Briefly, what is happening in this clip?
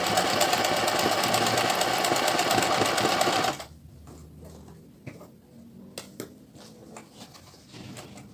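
Singer 20U semi-industrial zigzag sewing machine running steadily, stitching around the edge of felt appliqué petals.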